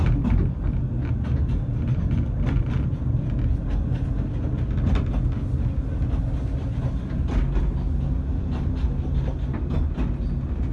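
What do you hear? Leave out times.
Narrow-gauge railway carriage running along the track, heard from inside: a steady low rumble with irregular clicks and knocks from the wheels and rail joints.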